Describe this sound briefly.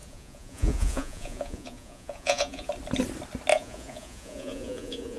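Close-miked gulping and swallowing of a drink from a glass jar mug.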